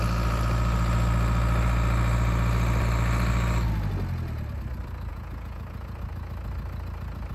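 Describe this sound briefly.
Case IH 845XL tractor's diesel engine running at raised revs.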